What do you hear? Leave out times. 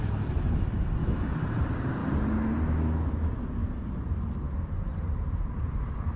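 City street traffic: cars passing on the road, a steady mix of engine and tyre noise.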